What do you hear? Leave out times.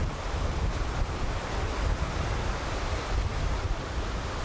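Sea waves breaking offshore and washing up over a pebbly sand beach in a continuous surf, with wind buffeting the microphone as a steady low rumble underneath.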